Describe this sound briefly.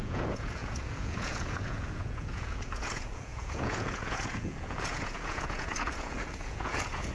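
Wind rushing over a helmet- or bike-mounted GoPro microphone during a fast downhill mountain-bike descent, with a dense clatter of knocks and rattles from the bike over rough ground.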